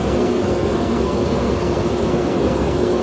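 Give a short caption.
JCB backhoe loader's diesel engine running steadily as it works, a low even hum that swells and eases slightly.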